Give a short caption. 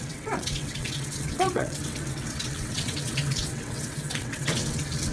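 Shower head spraying water steadily in a small tiled shower, with a few brief murmurs of a man's voice.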